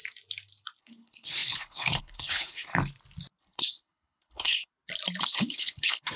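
Kitchen prep sounds of raw chicken feet: wet squishing and clicking as they are stirred in a chili-garlic sauce with chopsticks, then a sharp snip of kitchen scissors trimming the claws about three and a half seconds in, then water sloshing around the feet in a pot.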